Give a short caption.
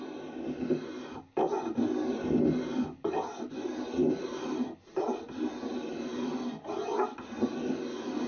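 A hand tool rasping and shaving along a wooden axe handle, thinning it down in many quick, irregular strokes.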